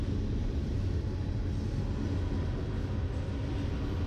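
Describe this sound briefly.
Freight train of tank cars and covered hoppers rolling past close by, a steady loud rumble of steel wheels on the rails.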